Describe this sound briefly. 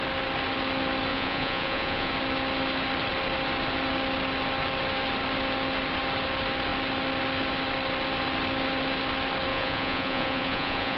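Steady electrical hum over an even hiss, unchanging throughout: the noise of the analog FPV video link's audio channel.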